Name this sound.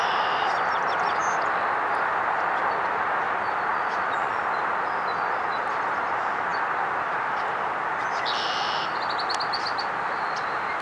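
birds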